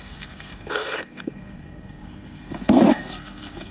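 Knife and hands working leafy greens on a wooden cutting board: a few light knocks and a rustle of leaves, then one louder knock about two and a half seconds in.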